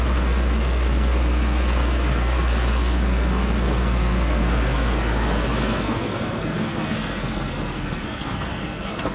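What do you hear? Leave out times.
Heavy diesel engine running steadily.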